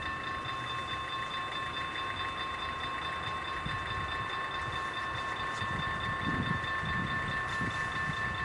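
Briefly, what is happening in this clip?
Level crossing warning bells ringing steadily, several bells at different pitches sounding together.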